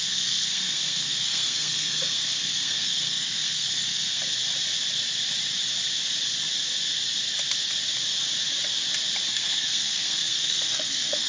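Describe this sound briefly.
Steady, high-pitched chorus of insects droning without a break.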